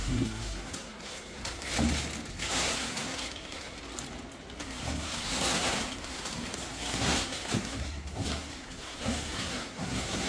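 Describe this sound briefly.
Plastic packaging crinkling and rustling in irregular bursts as a new microwave oven is handled and unwrapped, with a few low thumps from the oven being moved.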